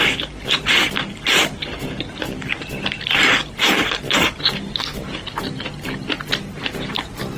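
Slurping up mouthfuls of sauced noodles, then chewing. Loud slurps come near the start and again around three and a half seconds in, with smaller wet clicks and smacks between.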